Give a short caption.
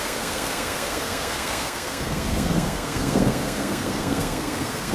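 Steady rain falling on a window pane.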